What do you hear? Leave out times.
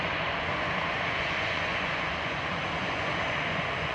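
Jet engines of a Boeing 737-800 rolling along the runway, a loud rumble.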